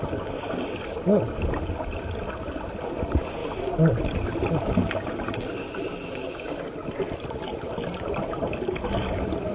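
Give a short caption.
Underwater sound of scuba diving heard through a camera housing.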